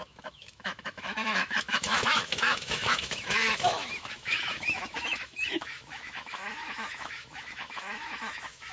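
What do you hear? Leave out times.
A flock of farm waterfowl calling and honking in a dense, noisy chorus, in two long spells with a brief lull between. It stops abruptly, and a single short call follows.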